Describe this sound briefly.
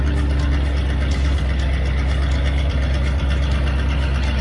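Engine of a small tracked military carrier running steadily at low revs as it drives slowly across grass.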